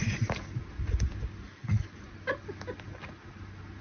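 A cat rubbing against and biting a plush catnip banana toy on a fleece blanket: irregular rustling, scuffing and soft knocks, loudest right at the start and again about two seconds in.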